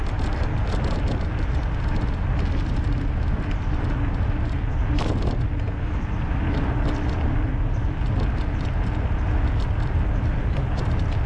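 Loud, steady wind rumble on the camera's microphone from riding an electric bicycle, with a faint steady hum and scattered light ticks from the moving bike.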